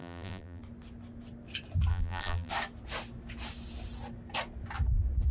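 A knife slicing through the packing tape on a box in a run of short scraping strokes, with a couple of dull thumps as the package is handled, once about one and a half seconds in and again near the end.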